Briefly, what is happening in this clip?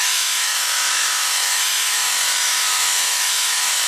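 Villager bench grinder running, with a steel hammer head pressed to its spinning wheel: a steady motor hum under a loud grinding hiss.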